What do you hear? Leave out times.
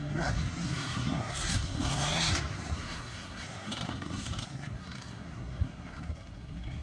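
Honda CR125R two-stroke single-cylinder motocross engine ridden hard, its pitch repeatedly rising and falling as the rider opens and closes the throttle through the gears.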